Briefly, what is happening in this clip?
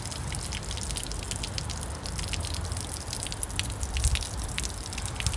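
Water overflowing the brim of a full vessel, running down its sides and splashing and dripping onto a wet tabletop in a steady spatter of many small drips.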